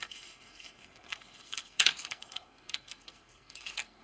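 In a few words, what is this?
blister pack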